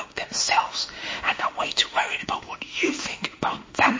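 A man whispering close to the microphone.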